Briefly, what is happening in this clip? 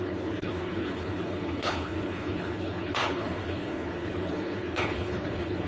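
Kitchen knife chopping roasted eggplant on a plastic cutting board.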